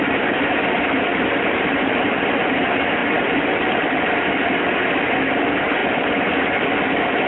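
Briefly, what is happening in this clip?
Steady machine hum at an even level.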